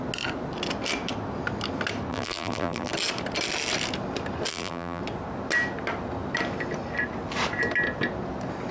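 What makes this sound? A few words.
lathe parts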